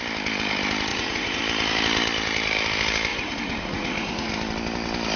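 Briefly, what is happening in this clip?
Two-stroke chainsaw revved up and let back down over and over in short blips, running lower between them.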